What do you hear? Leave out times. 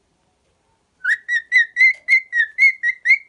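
Cockatiel whistling: runs of quick, high, repeated whistle notes, alternating with about five lower, arched cooing calls.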